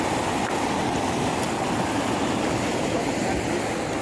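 Sea surf washing over a rocky shore, a steady rushing, with one brief tick less than a second in.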